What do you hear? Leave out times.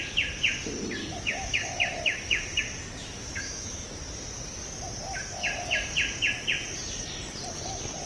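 Forest insect and bird ambience: a steady high-pitched insect drone.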